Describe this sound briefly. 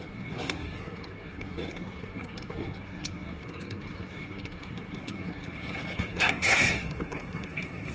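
Kittens eating chunks of food from a metal plate: faint wet chewing and lapping with small clicks, over a steady low hum.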